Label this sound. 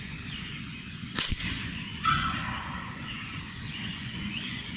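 rifle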